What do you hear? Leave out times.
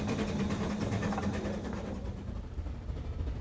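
Steam rack-railway locomotive.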